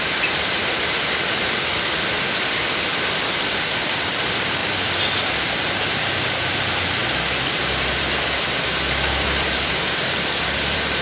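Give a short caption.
Small waterfall cascading over rocks in a forest stream, a steady rush of water.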